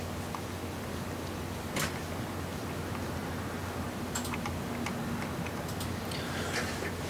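Scattered light clicks from computer controls as pages of a document are advanced: one sharp click about two seconds in, a quick cluster around the middle, another near the end. Under them is a steady low hum.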